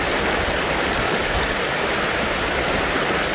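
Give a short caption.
A steady rushing noise of running water, even throughout.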